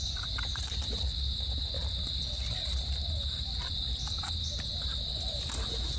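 Steady high-pitched drone of insects in a forest chorus. Over it come small scattered scrapes and clicks of a knife trimming the soil off wild mushroom stems.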